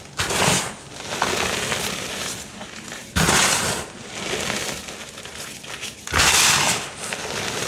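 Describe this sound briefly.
Hands squeezing and crumbling soft, dusty reformed gym chalk into powder: a gritty crunching and crumbling.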